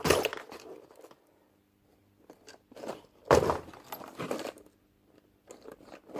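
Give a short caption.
Loose screws, bolts and washers rattling and clinking in the tubes of a parts-sorting crate as hands rummage through them and shift the crates, in three main bursts with small clicks in between.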